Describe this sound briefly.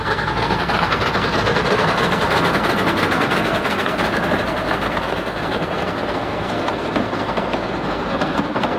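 15-inch gauge ride-on train.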